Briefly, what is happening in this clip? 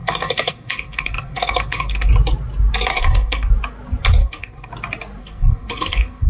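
Typing on a computer keyboard: irregular runs of keystrokes with brief pauses between them.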